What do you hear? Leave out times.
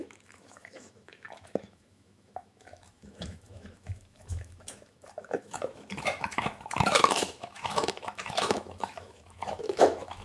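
Pit bull chewing and biting raw meat and bone close to a microphone: wet smacking with crunching bites.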